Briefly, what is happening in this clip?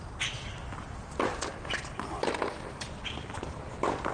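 Tennis rackets striking the ball back and forth in a rally.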